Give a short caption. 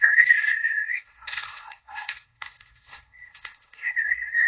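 A person whistling two long, steady notes on the same pitch, each opening with a brief wavering rise.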